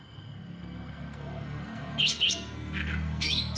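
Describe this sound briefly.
A caged cucak rante leafbird singing in loud bursts of short, sharp whistled chirps, some sliding down in pitch, at irregular intervals. A softer, lower fluttering call repeats between the bursts.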